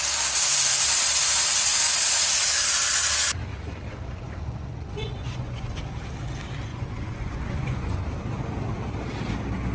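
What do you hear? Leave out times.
Electric drill boring into a wooden handle, its motor whine rising and falling in pitch as the trigger is worked.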